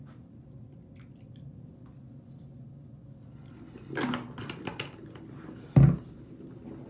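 Plastic mouthwash bottle and cap being handled: faint small clicks, then a cluster of louder rustles and clicks about three and a half seconds in, and one sharp thump about five and a half seconds in.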